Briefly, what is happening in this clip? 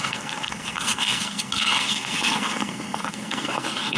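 Model railway trains running on sectional track: small electric motor whine with wheels clicking and rattling over the rail joints.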